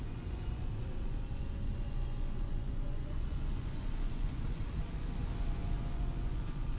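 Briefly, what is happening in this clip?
Grab lorry heard from inside its cab while driving: a steady, heavy low rumble of engine and road noise, with a faint engine note that rises and falls.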